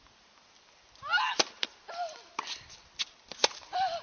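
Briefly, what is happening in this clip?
Tennis rally on a hard court.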